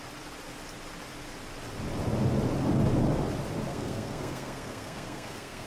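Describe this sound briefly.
Steady city rain.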